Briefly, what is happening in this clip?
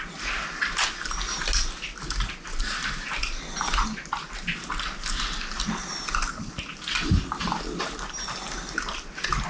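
A dog making faint mouth sounds: irregular wet clicks of licking or chewing, with a few short, high, faint whimpers.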